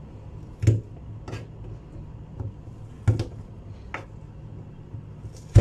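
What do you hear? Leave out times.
Kitchen knife slicing garlic cloves on a cutting board: scattered knocks of the blade on the board.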